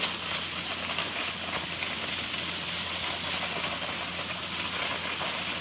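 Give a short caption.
Hydrodemolition robot's high-pressure water jet blasting concrete: a loud, steady rushing hiss over a constant low hum.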